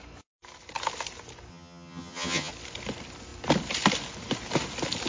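Black plastic grow pot of potting soil being tipped over into a plastic tub: crackling, scraping and knocking of soil and plastic, loudest about three and a half seconds in.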